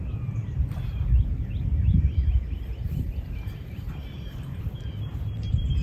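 Outdoor ambience: a low, uneven wind rumble on the microphone, with faint birds chirping in the background.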